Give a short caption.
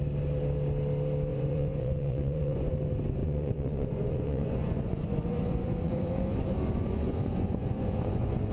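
Unipower GT race car's BMC A-series four-cylinder engine heard from inside the cockpit at racing speed, its pitch rising and falling with the throttle.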